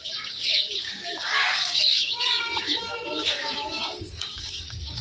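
Birds chirping in the trees, many short overlapping calls, with a low rumble near the end.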